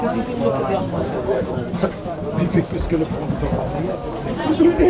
seems I had to make the quite common experience of getting lost in the Medina of Marrakech. then the sun went down and the battery of my phone too, no gps and maps to navigate. it took a while, with mixed feelings.
Marrakesh, Morocco, 26 February